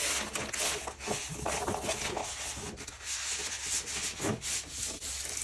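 A hand rubbing and smoothing clear adhesive shelf paper down onto paper while its backing is peeled back: a faint, irregular papery rubbing and scraping.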